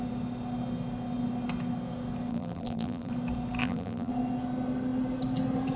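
Computer mouse clicking a handful of times, some clicks in quick pairs, while a rig's bones are rotated in Blender, over a steady low electrical hum.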